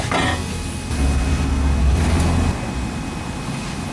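A single sharp knock about a third of a second in, then a low rumble for about a second and a half, over steady room noise.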